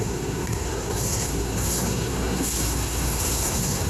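A four-wheel-drive's engine running steadily at low revs, with short bursts of crackling hiss in the middle.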